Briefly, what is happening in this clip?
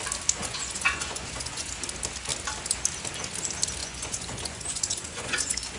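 Light rain pattering, a steady fine crackle of scattered drops, with a few sharper clicks now and then as the steel stove and its door are handled.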